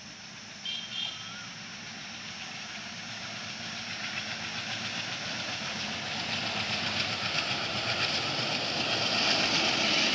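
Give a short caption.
A freight train's WDM3F diesel locomotives.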